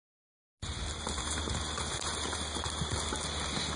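Hooves of several horses walking on dry dirt, an irregular scatter of light steps starting just under a second in, with one sharper knock about two seconds in, over a steady low rumble.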